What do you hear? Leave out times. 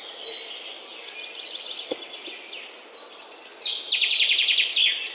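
Birds singing.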